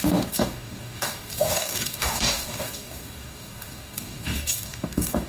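A spatula scooping soft vegetable loaf mixture out of a pot and dropping it into a lined loaf tin: scattered light taps and clicks of the spatula, with soft squishy plops of the mixture.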